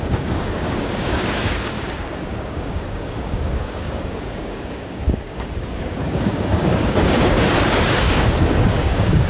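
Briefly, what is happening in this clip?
Strong wind buffeting the microphone with a constant low rumble.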